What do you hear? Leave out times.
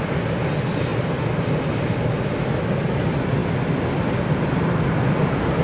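Diesel freight locomotives hauling a long container train, a steady low engine sound growing gradually louder as the train approaches.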